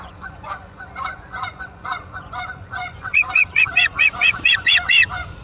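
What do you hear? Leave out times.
Ospreys calling.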